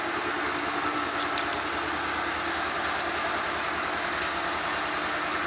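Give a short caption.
1998 Suzuki Marauder's 805 cc V-twin engine starting.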